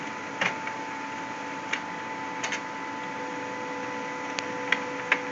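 Multifunction printer running faintly: a steady whine of several held tones, with about seven light clicks at irregular intervals.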